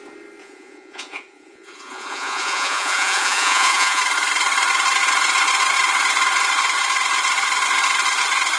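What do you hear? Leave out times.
A few metallic clicks as a drill bit and collet are handled.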